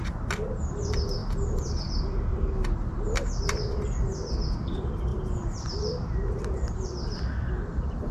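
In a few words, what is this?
songbird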